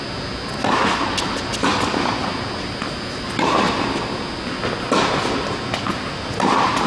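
Tennis ball struck by rackets in a rally on an indoor hard court: a serve about half a second in, then sharp racket strikes roughly every one and a half seconds, five in all, with lighter ball bounces between, echoing in the hall.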